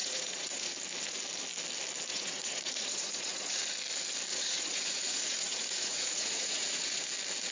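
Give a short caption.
Small pieces of bacon frying in a tiny cast iron skillet greased with cooking spray.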